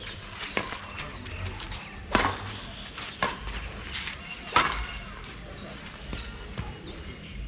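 Badminton rackets hitting a shuttlecock in a rally: sharp hits roughly one to one and a half seconds apart, two of them much louder than the rest, with fainter hits near the end.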